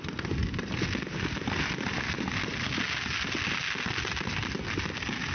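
Fireworks display going off in a rapid, dense string of bangs and crackles, many shells bursting one after another.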